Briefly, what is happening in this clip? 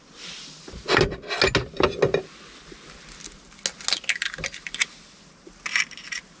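Raw eggs being taken from a carton, tapped and cracked open into a plastic bowl, with shells cracking and small items handled on a metal table. The result is a series of scattered sharp clicks and knocks between short rustling stretches.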